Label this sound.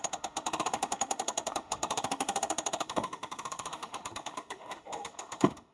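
camper crank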